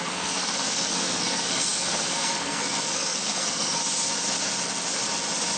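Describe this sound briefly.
Wilcom AutoTuft TM3040 tufting machine with its Mk3 pneumatic head running, a fast continuous mechanical chatter as it punches yarn into the backing.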